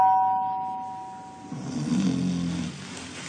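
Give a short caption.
A two-tone doorbell chime, ding-dong.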